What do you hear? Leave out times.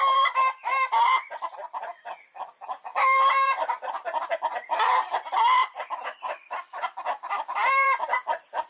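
Hens clucking rapidly and continuously.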